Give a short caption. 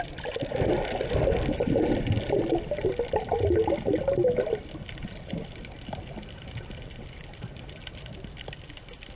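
Water sloshing and bubbling, recorded underwater.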